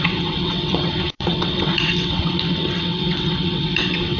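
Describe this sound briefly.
Metal spoon scraping and clinking against a ceramic plate while mixing rice.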